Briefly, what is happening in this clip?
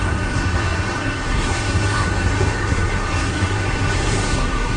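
Steady electrical hum with a set of constant high whining tones from a metro car's onboard equipment, heard inside the car as it stands at a station. A few faint rustles come and go.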